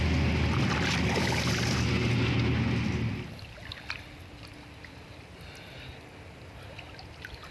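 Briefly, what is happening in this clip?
Hands splashing and sloshing in shallow muddy water over a low steady rumble.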